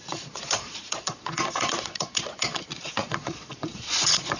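Hand ratchet clicking in short, irregular runs as it turns a screw on a pocket bike's carburetor mounting, with a couple of louder clacks near the end.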